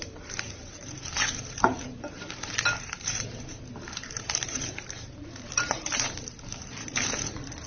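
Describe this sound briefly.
Soft, sticky maida (refined flour) dough being squeezed and kneaded by hand in a glass bowl: a continuous, irregular crackle of short, sharp squelching sounds, mostly high-pitched.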